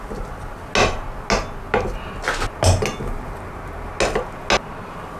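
Wooden chopsticks clicking and tapping against a ceramic plate as cucumber strips are set down on it: about eight sharp, separate clicks, the loudest a little over half a second in.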